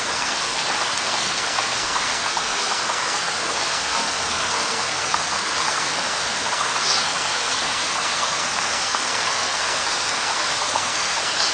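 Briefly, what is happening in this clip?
Steady, even rain falling.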